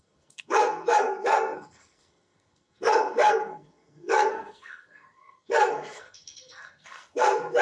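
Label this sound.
dog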